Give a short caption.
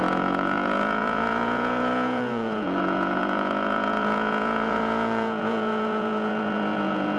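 Suzuki Gixxer 150's single-cylinder engine accelerating through the gears.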